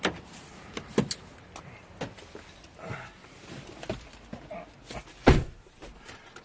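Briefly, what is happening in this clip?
Handling noise from a handheld phone being carried and jostled: a string of irregular knocks and rubs.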